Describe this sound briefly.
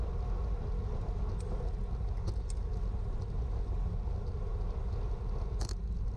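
Wind rushing over a GoPro microphone and tyre road noise from a road bike at race speed, loud and steady, with a few sharp clicks now and then.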